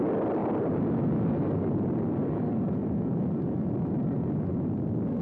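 Atomic bomb blast rumble: a loud, steady roar that starts abruptly just before and slowly fades away.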